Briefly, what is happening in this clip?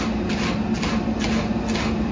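Kitchen knife cutting tomatoes directly on a hard countertop, the blade striking the counter in irregular sharp clicks. A steady low hum runs underneath.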